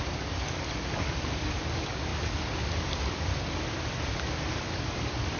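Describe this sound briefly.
Steady rain falling through a leafy forest canopy: an even, constant hiss with faint scattered drop ticks.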